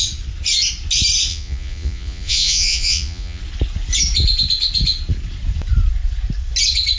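Caged cockatiels giving harsh, screechy squawks in about seven short bursts, some close together, over a steady low rumble.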